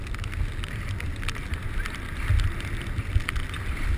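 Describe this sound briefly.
Völkl skis hissing and scraping over packed snow during a downhill run, with wind buffeting the microphone.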